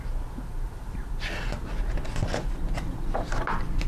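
Pages of a picture book being turned and handled: a dry paper rustle with several light clicks and flicks, loudest near the end.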